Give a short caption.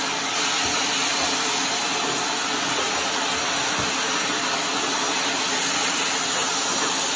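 Shark upright vacuum cleaner running steadily, sucking through its hose and a slim attachment pushed under a refrigerator.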